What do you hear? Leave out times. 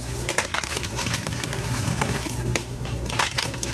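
Blocks of dyed and plain gym chalk crushed and crumbled between the fingers: a steady, dense crunching and gritty crackle of chalk breaking apart into powder.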